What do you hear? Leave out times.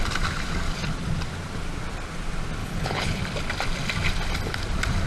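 Steady low wind rumble on the microphone.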